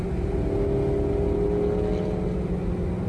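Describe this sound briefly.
Terminator SVT Cobra's supercharged 4.6-litre V8 cruising at steady highway speed, heard from inside the cabin as an even drone over road noise.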